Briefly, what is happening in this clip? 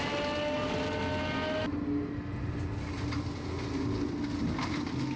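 Tracked skid steer running a Prinoth M450s-1600 forestry mulcher: a loud, steady machine drone with a whine that rises slowly in pitch, and scattered snaps and crackles of brush and wood being ground.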